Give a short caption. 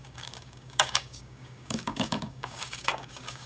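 Paper being handled and worked on a table: irregular rustles and crisp taps.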